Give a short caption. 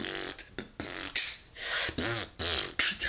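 Solo vocal beatboxing: grungy bass sounds under sharp, hissing snare-like hits in a quick rhythm.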